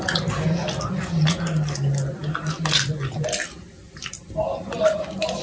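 A person chewing a Kit Kat wafer bar: soft wet mouth sounds and small crunches and clicks, pausing briefly a little past the middle. A steady low hum runs underneath.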